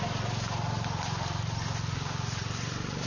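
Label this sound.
vehicle engine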